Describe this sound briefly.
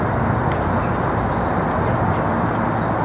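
Steady rush of distant highway traffic.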